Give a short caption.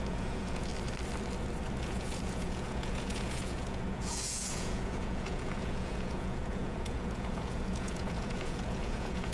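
Reformed gym chalk discs being crushed: scattered crackles and gritty crunches.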